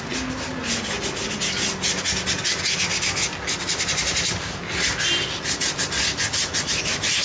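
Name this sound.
paintbrush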